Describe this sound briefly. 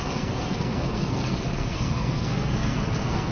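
Loaded shopping cart rolling over a hard store floor: a steady low rumble from its wheels over the store's background noise.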